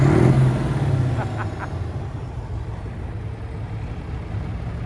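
A tractor's diesel engine revving hard, loudest in the first second, then running on more quietly.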